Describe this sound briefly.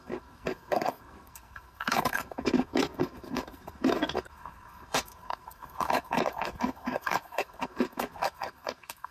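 Close-miked crunching of hard white blocks being bitten and chewed: clusters of sharp cracks and crunches.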